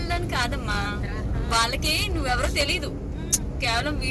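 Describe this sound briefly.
Steady low rumble of road and engine noise inside a moving car's cabin, under women talking.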